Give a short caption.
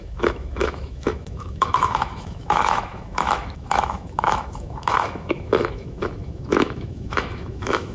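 Close-miked biting and chewing of hard chunks of edible clay.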